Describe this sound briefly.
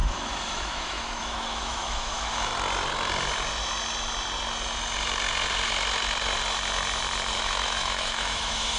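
Mikado Logo 700 electric RC helicopter flying: a steady motor and rotor whine whose pitch slides up and down as it manoeuvres.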